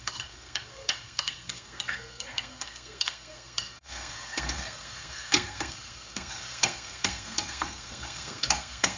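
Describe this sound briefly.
Chopped onion and tomato sizzling in a stainless steel pan, with a metal slotted spatula scraping and clacking against the pan as they are stirred.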